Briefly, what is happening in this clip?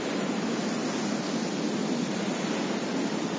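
Ocean surf breaking on a sandy beach: a steady rush of waves rolling in and foaming toward the shore.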